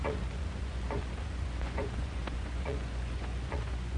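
A clock ticking steadily, a little faster than once a second, each tick with a short ringing note, over a steady low hum.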